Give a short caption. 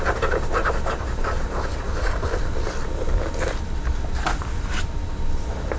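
Fingers and nails rubbing and scratching over glossy magazine pages in a run of small scratchy strokes.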